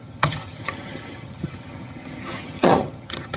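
A torque wrench and socket click and tap on the cylinder head nuts of a Yamaha TDR250 two-stroke, which are being tightened to 22 newton metres in sequence. A few light clicks come, with one sharper click about two and a half seconds in.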